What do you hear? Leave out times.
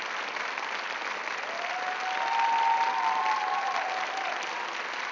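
Audience applauding steadily, with short cheers rising above the clapping several times.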